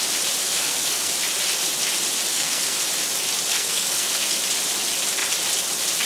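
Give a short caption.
Heavy rain pouring down steadily, with rainwater spilling over clogged roof gutters in a dense, even hiss.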